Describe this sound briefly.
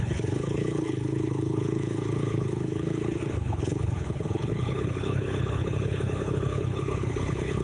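Motorcycle engine running while riding down a dirt track.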